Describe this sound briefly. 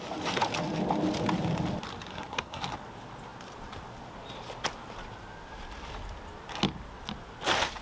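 Ivy being ripped off by hand: leaves rustling and woody stems snapping and cracking in irregular bursts.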